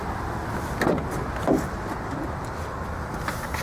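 Car's rear passenger door being opened: two sharp clicks about a second in and again just over half a second later, of the handle and latch releasing, over steady low background noise.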